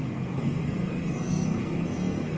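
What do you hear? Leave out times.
A metal spoon scraping thick smoothie out of a glass blender jar into a wine glass.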